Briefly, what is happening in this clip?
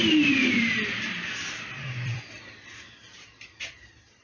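A 12-inch combination planer/jointer with a helical cutter head winding down after being switched off.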